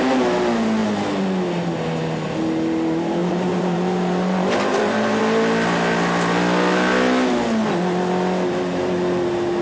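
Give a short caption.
Ford Fiesta race car's engine heard from inside the car under hard driving.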